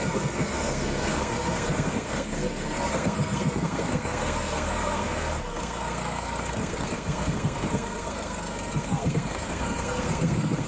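Sonalika DI 47 RX tractor's three-cylinder diesel engine running steadily while towing a loaded trolley, its rear wheels sunk in loose soil.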